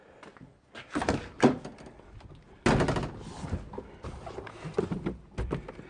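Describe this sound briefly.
Getting into the cab of a 1984 Nissan pickup: scattered handling clicks and two knocks.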